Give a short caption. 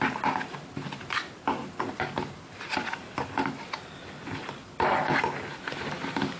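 Eggs being shuffled by hand in a plastic egg carton: irregular light clicks and knocks of eggshells against the plastic and against each other.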